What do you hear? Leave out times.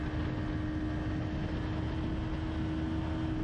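Aprilia Tuono V4's V4 engine running under way, heard from the bike over wind rush.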